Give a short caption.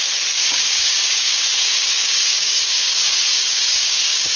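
Battered bluegill fillets frying in hot oil in a skillet, a steady loud sizzle.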